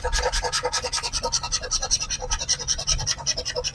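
A Florida Lottery $20 Gold Rush Legacy scratch-off ticket being scratched, a faint, quick run of rasping strokes, several a second, as the coating is rubbed off, stopping at the very end.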